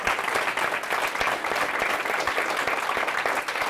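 Audience applauding: many hands clapping steadily at the end of a lecture.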